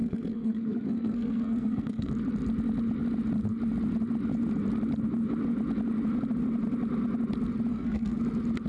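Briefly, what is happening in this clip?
Riding noise from a camera on a Giant Roam 2 hybrid bicycle, mostly wind and tyre rumble on pavement. A loud, steady low hum runs under it with no letting up.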